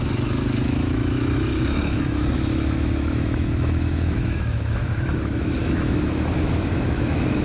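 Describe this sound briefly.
Dirt bike engine running under way on a trail, heard from the rider.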